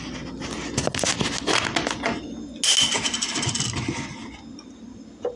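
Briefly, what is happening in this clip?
Close-mic eating noises from crunchy pretzel-shaped sugar cookies being chewed and handled.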